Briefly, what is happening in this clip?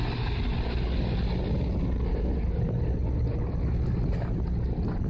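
John Deere tractor engine running steadily as it tows a camper trailer away, a low even drone.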